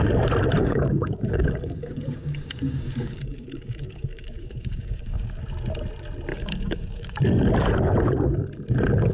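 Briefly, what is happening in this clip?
Underwater scuba breathing through a regulator.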